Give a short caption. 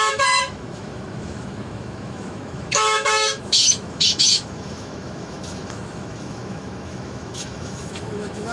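Coach horn sounding over the steady rumble of the moving bus.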